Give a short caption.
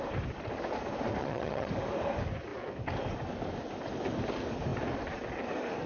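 Mountain bike riding fast down a dirt trail, heard from an action camera worn on the rider's body: wind buffeting the microphone over tyre roar and rattle, rising and falling.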